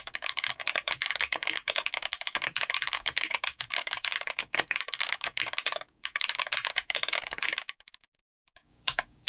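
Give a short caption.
Mechanical keyboard with Akko V3 Cream Black Pro linear switches, SA-profile ABS keycaps, an FR4 plate and an aluminium case, typed on quickly.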